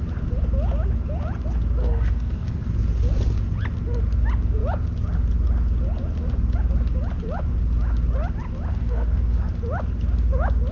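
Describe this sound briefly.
A small flock of quail feeding, giving many soft, short chirping contact calls, with light pecking taps on concrete. A steady low hum runs underneath, and a few brief hissing rustles come through.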